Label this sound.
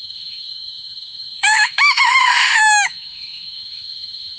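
rooster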